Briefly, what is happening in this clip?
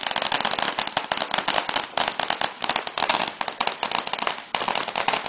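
Ground firework fountains spraying sparks, a loud continuous crackling hiss.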